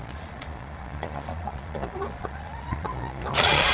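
Hens clucking softly, with a few small clicks. Near the end a louder, steady noise starts suddenly.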